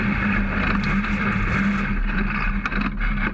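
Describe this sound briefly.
Dirt modified race car's V8 engine running hard, heard from inside the cockpit.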